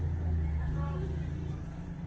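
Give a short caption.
Street-side market ambience.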